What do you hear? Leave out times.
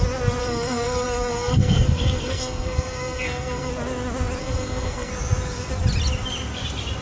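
Blue banded bee buzzing in flight, a steady hum that wavers slightly in pitch as it hovers.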